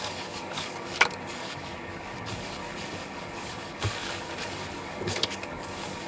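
Rustling of Arc'teryx Gore-Tex jacket fabric and a paper seam-tape strip being handled, with a few sharp clicks, the loudest near one and a half seconds in, over a steady background hum.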